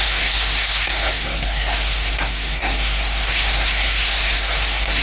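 Diced onion, carrot and potato sizzling in oil in a kadhai while a steel spatula stirs them. The spatula clicks and scrapes against the pan a few times over a steady frying hiss.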